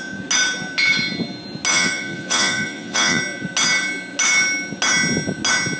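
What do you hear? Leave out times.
Blacksmith's hammer striking hot iron on an anvil.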